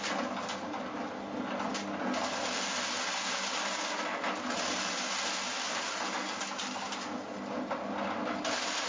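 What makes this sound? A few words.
corn sheller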